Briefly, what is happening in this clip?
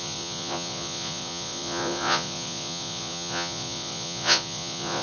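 A steady hiss with scattered light clicks and scrapes as body filler is spread.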